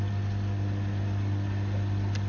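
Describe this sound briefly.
Rex RL12X washing machine's drain pump humming steadily while it empties the water of the last rinse, with fainter tones coming and going above the hum.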